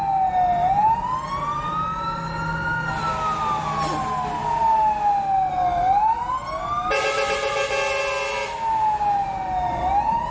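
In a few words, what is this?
fire truck siren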